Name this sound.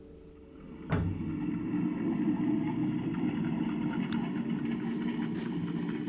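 engine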